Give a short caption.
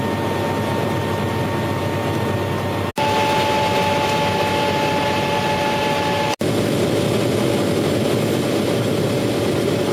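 Airliner cabin noise on the approach.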